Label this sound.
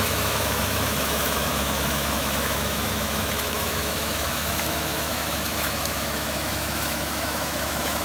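tractor engine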